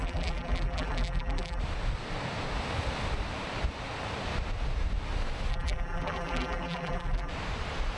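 Strong wind buffeting the microphone in uneven gusts, over the steady wash of ocean surf breaking against the sea cliffs below.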